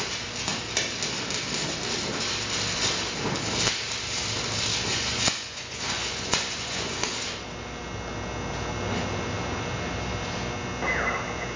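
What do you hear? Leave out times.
Stick-welding arc from a rod run on two car batteries through jumper cables in DC electrode-negative polarity, crackling and sizzling as weld beads are laid on steel brake rotors.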